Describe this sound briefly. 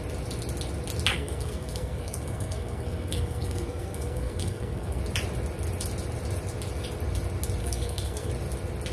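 Steady rain falling, with scattered drops tapping and dripping close by.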